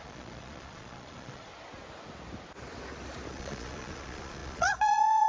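Fast river rapids rushing, a steady roar of churning water. About four and a half seconds in, a loud shrill tone breaks in, two quick upward chirps and then a held note for about a second, cut off abruptly.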